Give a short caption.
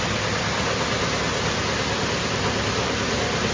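Drum wood chipper running with a loud, steady machine drone.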